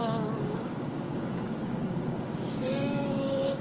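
Steady road and engine rumble inside a moving car's cabin. A person's voice makes a short, drawn-out wavering sound at the start and a held, hum-like tone about three seconds in.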